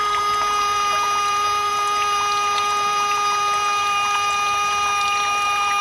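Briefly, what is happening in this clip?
Small brushed electric motor of a radio-controlled toy jet ski running steadily with a constant whine, driving its water-jet pump with the intake drawing straight from the water. Faint crackle of churned water runs under the whine.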